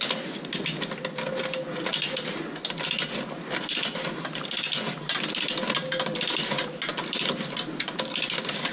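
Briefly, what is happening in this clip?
Torque wrench ratcheting in repeated runs of sharp clicks as wheel lug nuts are tightened.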